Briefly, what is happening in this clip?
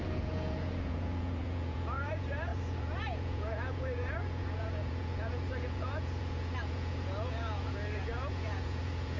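Steady drone of a small single-engine propeller plane's engine heard from inside the cabin, with indistinct voices talking over it.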